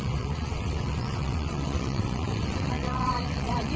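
Loud, steady low rumble of outdoor background noise, with a few faint voices over it.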